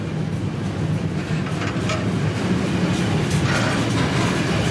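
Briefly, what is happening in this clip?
Freight train of intermodal wagons carrying curtain-sided swap bodies rolling steadily past close by: a continuous rumble of wheels on rails with scattered sharp clicks.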